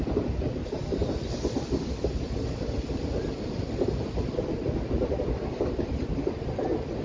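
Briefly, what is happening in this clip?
Running noise of a moving passenger train: a steady rumble of the wheels on the rails.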